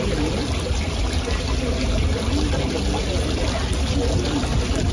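Steady rushing background noise with a low rumble, under faint distant voices of other diners: outdoor patio ambience.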